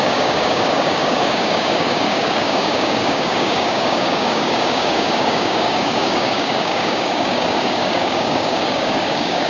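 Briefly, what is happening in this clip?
Himalayan river water rushing, a steady, even noise with no change through the stretch.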